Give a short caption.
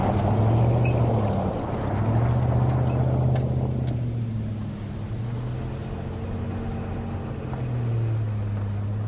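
Surf and wind on a beach.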